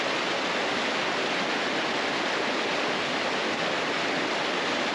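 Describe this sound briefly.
Snowmelt- and rain-swollen mountain brook in high flow, rushing loudly and steadily.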